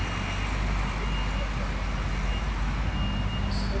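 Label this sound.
reversing alarm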